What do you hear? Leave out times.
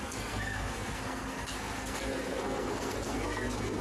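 Caterpillar 426F backhoe loader's diesel engine running under load as the backhoe digs and swings.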